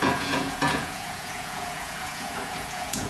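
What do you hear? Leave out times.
Kitchen tap running into a sink while dishes and pans are washed, with clattering knocks now and then.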